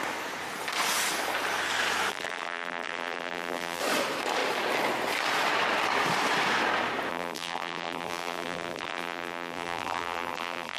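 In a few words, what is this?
ice skates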